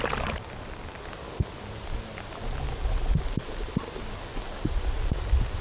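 Light rain pattering, with single drops ticking sharply close by every second or so. A brief rustle opens it.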